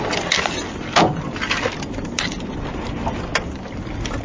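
Car leaving the road onto the rough verge, heard from inside the cabin: steady road noise with a sharp bang about a second in and several smaller knocks and rattles.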